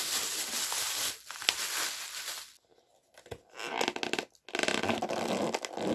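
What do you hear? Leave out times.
Plastic film being torn and crumpled off takeout food containers, a crinkly tearing rustle that comes in several spells with short pauses between them.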